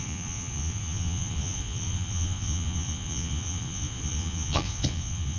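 A 65 lb draw compound bow released with a sharp snap near the end, followed about a third of a second later by a second crack, the arrow striking the target at 20 yards. A steady chorus of crickets drones throughout.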